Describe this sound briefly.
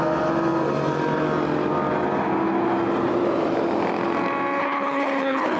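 Motorcycle engines revving hard as the bikes ride past, pitch rising and falling through the gears.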